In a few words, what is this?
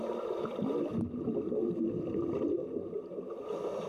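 scuba bubbles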